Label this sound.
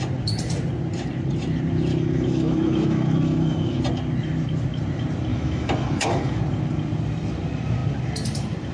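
vehicle engine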